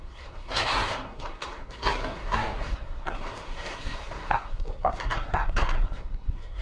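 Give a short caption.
Corrugated metal roofing sheets scraping and rattling as they are slid and shifted into place on a shed roof, with a few sharper knocks of metal against metal.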